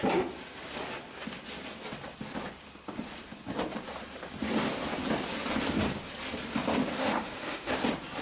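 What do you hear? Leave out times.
Caving gear being handled and unpacked: irregular rustling and crinkling of plastic sheeting and cloth, with scattered knocks.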